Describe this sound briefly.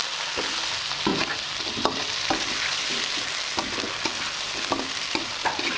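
A metal spatula scrapes and taps a wok while curry paste fries quietly in a little oil.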